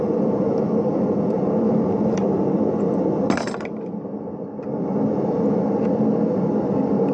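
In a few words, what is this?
machine noise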